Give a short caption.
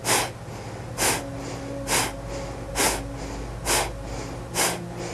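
Kapalabhati (breath of fire) breathing.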